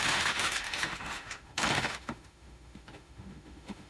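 Wrapping paper crinkling and rustling as a present is unwrapped, with one short louder rustle about halfway through, then quiet.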